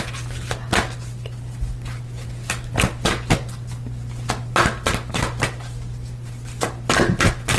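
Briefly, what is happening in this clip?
A large Wisdom of the Oracle card deck shuffled by hand, a faint run of soft, irregular card flicks and taps that come in clusters.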